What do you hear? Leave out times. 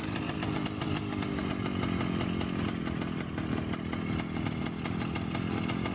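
Motorcycle engines running, led by a small classic single-cylinder bike firing in rapid pulses at idle with occasional blips of throttle.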